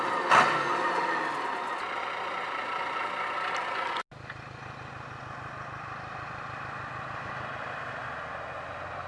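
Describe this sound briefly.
Valtra 8550 tractor's turbo diesel engine driving hard: the pitch rises as it accelerates.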